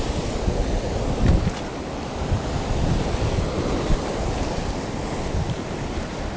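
Sea waves breaking and washing over a rocky reef shelf, a steady rush of surf, with gusts of wind buffeting the microphone.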